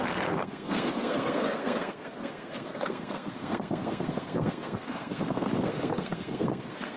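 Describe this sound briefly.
Snowboard sliding and scraping over snow, with wind rushing across the microphone.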